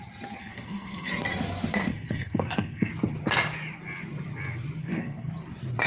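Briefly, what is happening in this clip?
Brick hammer tapping clay paving bricks down into a wet mortar bed: irregular light knocks.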